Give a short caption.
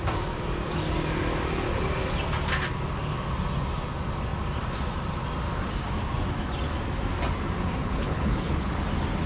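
Steady city street traffic noise, a continuous hum of passing cars.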